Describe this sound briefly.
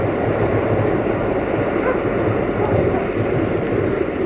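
Distant 060-DA (LDE2100) diesel-electric locomotive's Sulzer engine running under load as it hauls a container train, a steady low rumble.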